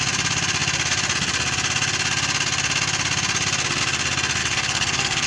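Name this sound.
engine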